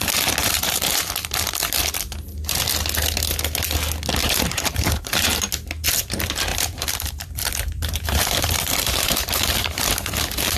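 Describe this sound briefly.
Small plastic LEGO pieces clattering and clicking as they are handled, with plastic parts bags crinkling.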